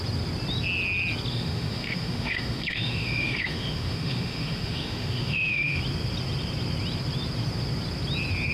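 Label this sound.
birds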